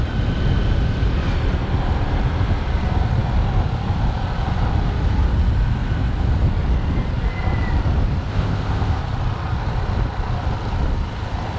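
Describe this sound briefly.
Motorcycle engine running steadily while riding, with wind buffeting the microphone.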